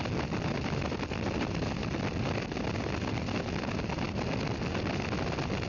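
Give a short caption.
Caterham Roadsport race car's four-cylinder engine running hard at racing speed, heard onboard, with heavy wind rushing over the microphone.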